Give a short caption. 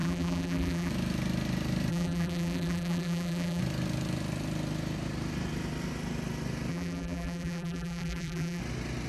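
Simplicity Coronet rear-engine riding mower running steadily while mowing.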